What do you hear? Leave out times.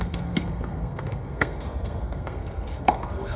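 Pickleball play: sharp pops of paddles striking the hollow plastic ball at irregular intervals, some louder and close, others fainter, over a low background rumble.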